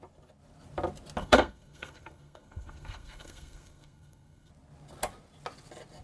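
A SIMM memory stick being worked into its socket on a Macintosh LC 575 motherboard: rubbing and handling of the module, with a sharp click about one and a half seconds in and another smaller click near the end as the socket clips catch.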